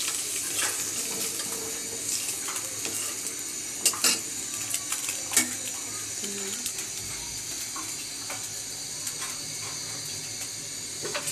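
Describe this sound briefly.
Chapila fish sizzling in hot oil in a karai (wok) while a metal spatula scrapes and lifts them out, clinking against the pan and a steel bowl.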